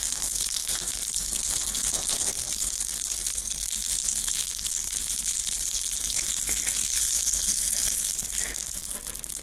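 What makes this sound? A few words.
sizzling batter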